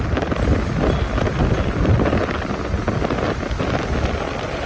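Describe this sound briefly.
Strong gusty wind buffeting the microphone with a heavy low rumble, over the steady hiss of rough surf breaking on the beach.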